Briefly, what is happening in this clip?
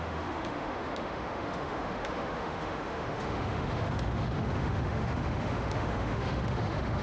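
Steady urban street ambience.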